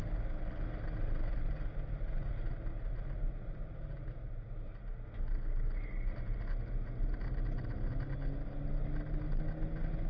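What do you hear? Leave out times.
A Porsche 944's 2.5-litre four-cylinder engine heard from inside the cabin, driven hard on a race track: the revs climb again and again through the gears, dropping briefly at each shift.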